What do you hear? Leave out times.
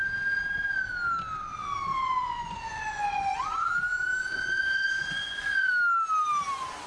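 Ambulance siren wailing, heard from a moving car with road noise underneath. Each cycle jumps up quickly in pitch, holds high.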